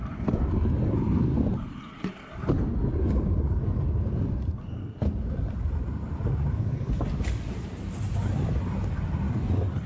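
Stunt scooter wheels rolling over skatepark ramps: a steady low rumble that dips briefly about one and a half seconds in and comes back with a sharp clack, with a few more sharp clacks later on.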